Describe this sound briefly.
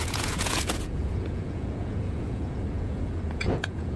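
Light metallic clicks and clinks of a diesel piston and connecting rod being handled on a workbench, over a steady low background rumble.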